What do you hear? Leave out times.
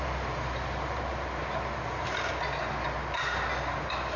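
Logging machine's engine running steadily, with sharp knocks and clanks of logs or metal.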